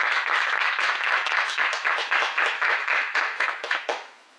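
Audience applause, a dense patter of hand claps that thins out and stops about four seconds in.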